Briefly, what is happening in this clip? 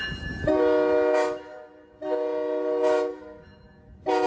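Amtrak Acela Express electric trainset arriving alongside the platform.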